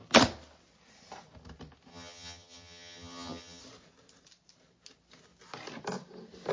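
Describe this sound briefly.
Cardboard shipping box being handled and opened on a wooden desk: scattered knocks, clicks and rustles.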